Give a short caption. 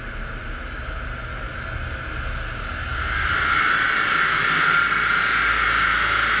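BMW turbo-diesel cars running hard on a rolling-road dynamometer: steady engine, tyre and roller noise with a high whine over a low rumble.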